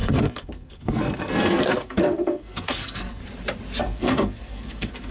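Knocks and scraping of a large wooden hatch board being lifted out and handled in a boat's companionway: several sharp knocks, with a stretch of scraping and rubbing about half a second in.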